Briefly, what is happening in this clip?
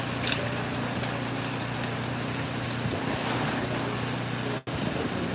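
Steady drone of an engine running over the rush of fast-flowing river water.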